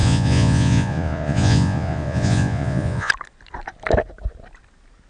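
A boat engine running with a fast, even pulse, cut off suddenly about three seconds in. It gives way to muffled underwater sound with scattered clicks and knocks.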